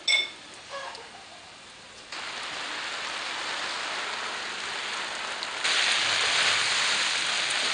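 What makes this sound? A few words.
hose spray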